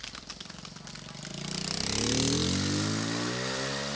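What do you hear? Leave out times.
Motorcycle engine revving up as it rides closer, its pitch rising.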